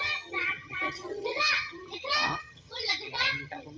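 Several high-pitched voices, children's by their pitch, talking and calling out in quick overlapping bursts.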